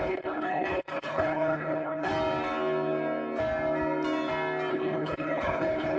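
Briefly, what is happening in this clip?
Full peal of the church's swinging bronze bells, rung together in volée rétrograde and heard from inside the belfry. Strikes overlap densely and without pause over a steady hum of ringing tones.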